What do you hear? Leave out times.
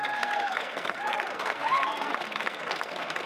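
Audience applauding, with whoops and cheering voices rising and falling over the clapping.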